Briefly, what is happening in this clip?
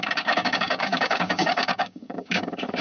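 Hand screwdriver working a screw into a mount by hand, giving rapid scratchy clicking in two runs.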